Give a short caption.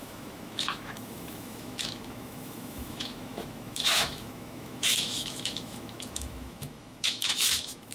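Cutting rounds from a sponge cake sheet with a stainless steel ring cutter on parchment paper: irregular short rustles and soft crunches as the cutter presses through the sponge, the paper shifts and the cut pieces are pulled free.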